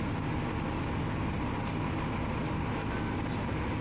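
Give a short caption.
Diesel engine of a Dennis Dragon (KMB ADS-class) three-axle double-decker bus idling steadily while the bus stands still.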